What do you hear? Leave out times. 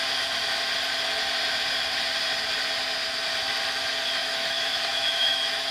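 2011 Derbi X-Treme motorcycle engine accelerating hard.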